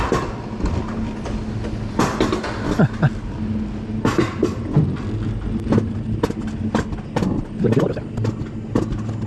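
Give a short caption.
Mountain coaster cart running unbraked down its steel rails: a steady rolling hum from the wheels, with frequent clicks and clacks from the track.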